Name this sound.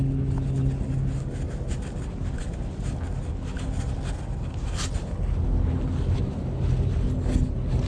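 wind noise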